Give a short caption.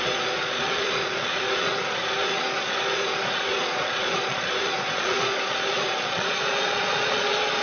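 Handheld electric mixer running steadily with a whine, its beaters creaming peanut butter, cream cheese and sugar in a glass bowl.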